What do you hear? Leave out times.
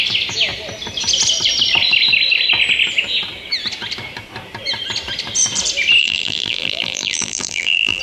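Rapid, steady hammer taps on an engraving chisel cutting a copper plate, each tap setting the thin metal ringing with a bright, chirp-like tone.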